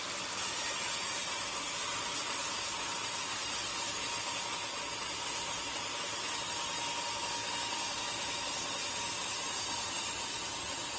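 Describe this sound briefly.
Band sawmill ripping a teak log into planks.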